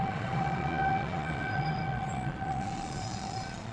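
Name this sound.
warning siren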